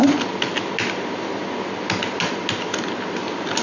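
Typing on a computer keyboard: scattered key clicks in small, irregular clusters.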